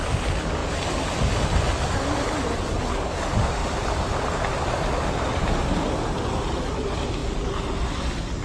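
Wind buffeting the microphone in a steady low rumble, mixed with the rushing splash of the fountains alongside.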